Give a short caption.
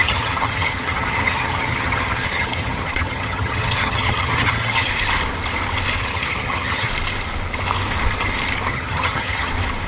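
Choppy sea water splashing and sloshing against a sit-on-top kayak's hull as it is paddled.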